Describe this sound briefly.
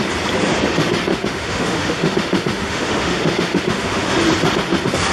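Steel wheels of a coal train's bathtub gondola cars rolling past, a steady rumble with a running clickety-clack of wheels over the track.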